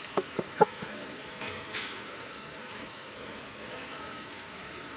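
Steady, high-pitched drone of a rainforest insect chorus, with a quick run of light knocks in the first second.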